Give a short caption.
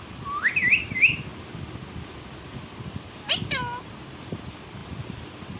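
Indian ringneck parakeet giving short whistled calls in four bursts.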